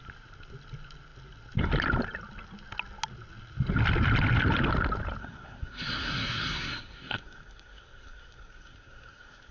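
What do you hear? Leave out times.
Scuba diver breathing through a regulator, heard underwater.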